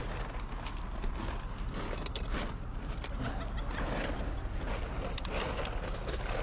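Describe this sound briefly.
Plastic toy figures being handled and turned over, giving scattered light clicks and rustles over a steady low rumble.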